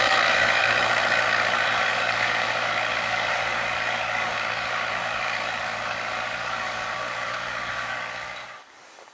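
Homemade tractor's Opel Rekord 2.3-litre diesel engine running steadily while pulling a harrow through soil, slowly growing fainter. The sound cuts off suddenly near the end, leaving quiet outdoor background with a couple of small knocks.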